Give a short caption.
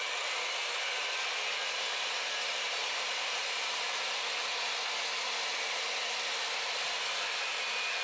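Power pipe threader driving a threading die onto a pipe end: a steady motor whine with the grinding of the die cutting threads.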